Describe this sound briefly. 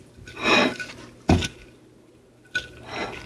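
A person chewing a mouthful of deep-fried whole eel: soft, irregular chewing and mouth sounds with a few faint clicks.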